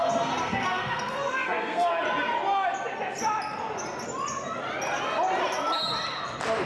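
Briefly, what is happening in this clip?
A basketball game in a gym: a ball dribbled and bouncing on the hardwood floor, under near-constant calling and shouting from players and spectators, echoing in the large hall.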